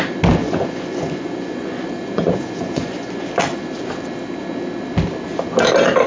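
Metal clinks and knocks from a hand arbor press and an aluminium engine crankcase being set up and worked: a few separate sharp knocks, then a louder rattling clatter about six seconds in as the press handle is pulled to push a ball bearing into the crankcase.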